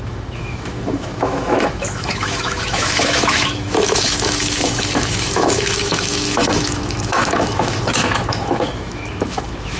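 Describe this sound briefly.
Water splashing and dripping as a 9.8 Mercury outboard's lower unit is lifted out of a plastic barrel, with scattered knocks and clatters as the motor's clamp bracket is set against the barrel rim.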